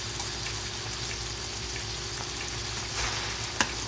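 Sautéed onions scraped with a wooden spatula from an iron skillet into a plastic bowl of gravy: soft wet scraping over a steady hiss, with a sharp tap about three and a half seconds in.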